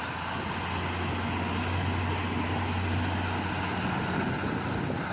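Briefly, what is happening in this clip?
John Deere 3420 tractor's diesel engine running steadily while the tractor is driven about.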